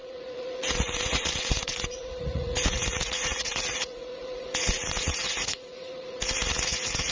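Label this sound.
arc welding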